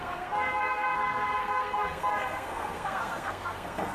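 A car horn honks in one long, steady blast lasting about two seconds, starting about half a second in, over street traffic.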